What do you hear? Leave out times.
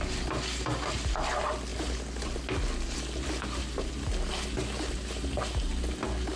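Marinated beef strips sizzling in a frying pan over medium heat, stirred with a wooden spatula that scrapes and knocks against the pan many times.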